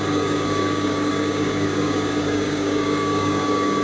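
Industrial sewing machine running with a steady motor hum.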